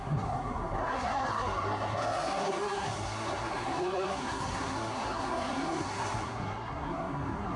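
Ferrari F12 Berlinetta's V12 engine through an Armytrix catless titanium valvetronic exhaust with the valves open, accelerating hard, its pitch climbing in several long rising sweeps. A sharp crack comes near the end.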